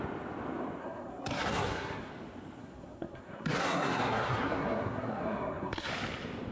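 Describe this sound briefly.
Consumer aerial fireworks going off overhead.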